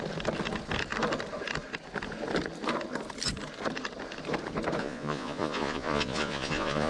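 Mountain bike riding down a wet, muddy trail: tyres rolling through mud and over stones with a dense clatter from the bike, and one sharp knock about three seconds in.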